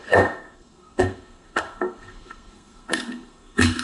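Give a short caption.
Light metallic clicks and taps at an uneven pace as an aluminium water pump is seated on an engine's front cover and its bolts are started, some with a short metallic ring.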